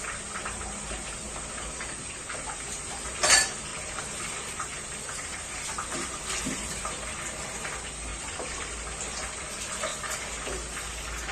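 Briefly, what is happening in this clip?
Meat and onions sizzling steadily in a frying pan, a fine hiss with small crackles.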